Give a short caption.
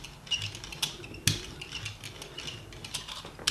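A brayer rolling back and forth through wet acrylic paint on a gel printing plate, spreading the drops into a thin layer, with irregular clicks and ticks as it goes.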